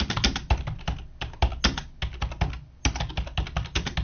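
Typing on a computer keyboard: a fast, irregular run of key clicks, with a brief pause a little past halfway.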